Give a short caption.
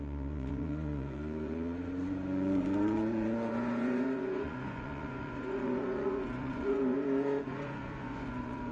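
Ferrari Mondial 3.2's V8 with a custom exhaust, heard from inside the cabin, revving up under acceleration.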